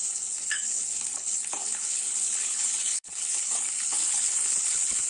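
Mixed vegetables (cauliflower, peas, carrots, beans, onion) sizzling in hot ghee in a non-stick kadai while a wooden spatula stirs them, with light scraping clicks against the pan. The sizzle cuts out for an instant a little over three seconds in.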